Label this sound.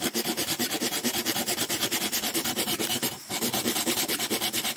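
digging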